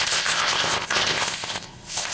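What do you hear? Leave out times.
Paper crinkling and rustling as the layered pages of a handmade journal are turned and handled.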